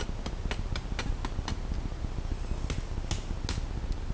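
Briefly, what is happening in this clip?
Dry twigs and sticks cracking and snapping as they are broken and gathered from leaf litter: a quick run of light ticks.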